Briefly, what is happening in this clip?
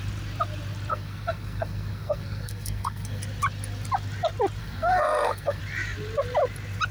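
Grey francolin giving short, soft clucks and chirps scattered throughout.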